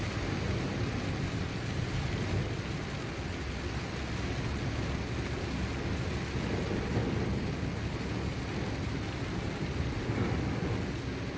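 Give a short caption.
Heavy rain beating on a moving car, heard from inside the cabin as a steady, dense noise.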